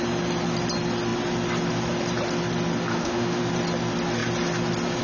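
Mastiff puppy chewing and crunching a partially frozen raw tilapia: sharp, irregular clicks and crunches, the loudest about a second in, over a steady low hum.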